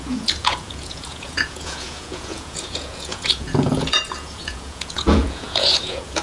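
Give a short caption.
Wooden spoon scraping and clinking against a ceramic plate as food is scooped up, in irregular sharp clicks, some with a short ringing tone, along with chewing.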